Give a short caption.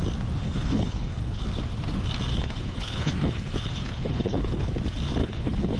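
Wind buffeting the microphone of a GoPro HERO8 mounted low on a moving bicycle's front fork, a steady rumble mixed with the bicycle tyre rolling on asphalt.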